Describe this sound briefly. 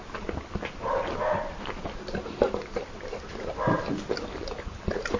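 Saint Bernard chewing soft fruit, with wet smacking and licking of its lips in quick irregular clicks.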